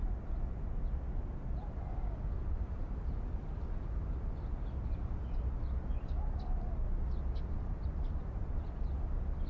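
Outdoor park ambience: a steady low rumble with faint, short, high bird chirps scattered mostly through the second half.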